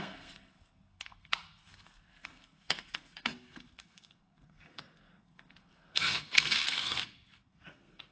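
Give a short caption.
Hand tools and metal engine parts clicking and knocking irregularly during hands-on work on a backhoe engine.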